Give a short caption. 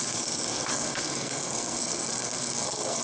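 Bluefin tuna steaks searing in a hot pan: a steady sizzle with a few small sharp pops.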